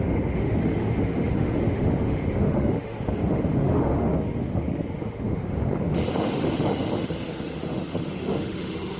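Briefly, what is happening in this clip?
Small outboard motor driving a boat, for the first stretch under gusty wind on the microphone with surges of water and spray.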